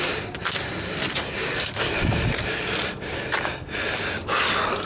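Irregular footsteps and knocks from a handheld camera being carried over rocky steps, over a steady outdoor hiss.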